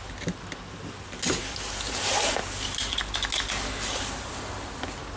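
Spring-loaded desoldering pump firing with one sharp snap a little under one and a half seconds in, sucking molten solder off a drill motor terminal to free its wire. About a second later comes a quick run of light clicks and taps.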